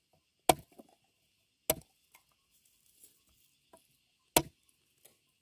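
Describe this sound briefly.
Repeated chopping blows into wood.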